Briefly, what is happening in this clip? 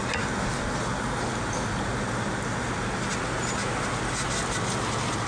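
Steel knife and fork clinking and scraping on a plate while a T-bone steak is cut.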